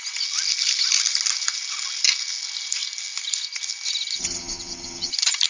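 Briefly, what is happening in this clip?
Braised short-rib stew (galbi-jjim) with potatoes and onions simmering down in a pot, a steady sizzling crackle of the sauce reducing.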